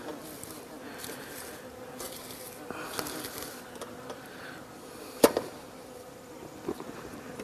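Honey bees buzzing around the hives, a faint steady hum. A few short hisses come in the first half, and two sharp clicks about halfway through and near the end are the loudest sounds.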